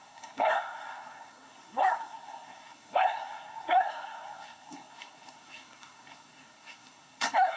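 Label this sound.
dog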